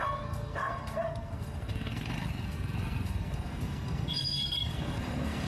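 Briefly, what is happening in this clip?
Honda Win 100's small single-cylinder two-stroke engine running as the motorcycle pulls away and rides off down the street.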